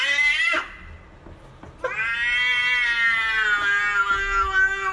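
Cat yowling. A drawn-out meow rises in pitch and breaks off about a second in. A longer yowl starts about two seconds in, sinks slowly in pitch and stops near the end.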